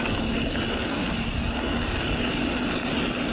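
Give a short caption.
Wind rushing over a helmet- or body-mounted camera's microphone as a mountain bike rolls down a dirt trail: a steady rumble of tyres on the ground.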